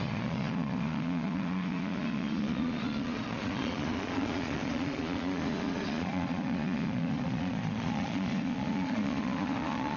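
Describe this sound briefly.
Several classic Mini race cars' engines running together as they lap through a corner, a steady drone whose pitch drifts up and down.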